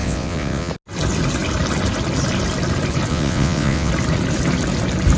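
Jackfruit-and-coconut-milk stew simmering in an open wok, a steady bubbling hiss. The sound cuts out completely for an instant about half a second in.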